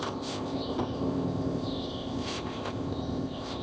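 Birds chirping over a steady background noise, with one sharp click about a second in.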